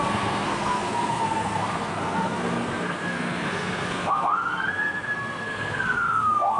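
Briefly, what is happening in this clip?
Ambulance sirens wailing as a convoy of ambulances drives past.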